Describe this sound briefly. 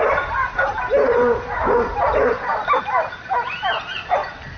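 A pack of hunting dogs giving tongue on a chase: many dogs barking, baying and yelping over one another in a dense, continuous chorus.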